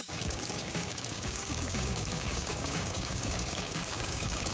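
Chicken curry simmering in an uncovered stainless steel pan, its gravy bubbling and crackling steadily.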